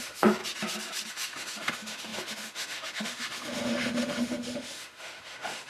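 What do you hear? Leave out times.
Half a lemon scrubbing gritty baking soda back and forth across a wooden cutting board: steady rubbing that swells with each stroke, broken by a few sharp knocks.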